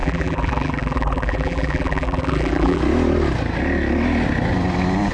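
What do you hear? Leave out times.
Suzuki dirt bike engine running hard under riding load, its revs rising and falling continuously.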